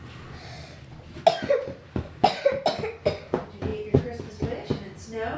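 A person coughing in a long run of short, sharp coughs, about three a second, starting about a second in and tailing off near the end.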